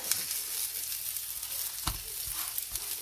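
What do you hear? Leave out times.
Grated cheese being sprinkled by hand over a pie filling: a few light, scattered taps and crinkles from the bowl and the baking paper over a steady hiss.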